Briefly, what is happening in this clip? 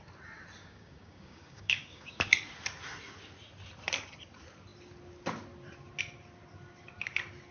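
Large plastic building blocks clicking and knocking against each other as they are picked up and pressed onto a stacked tower.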